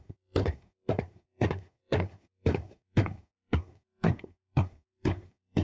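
Footsteps on a concrete alley, evenly spaced at about two steps a second, each a short sharp knock with near silence between.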